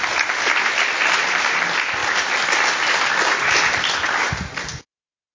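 Audience applauding, many people clapping together; the applause cuts off abruptly about five seconds in.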